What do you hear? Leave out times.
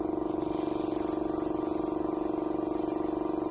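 Air compressor running with a steady hum and a slight regular pulse, feeding the air hose of a spray-painting setup.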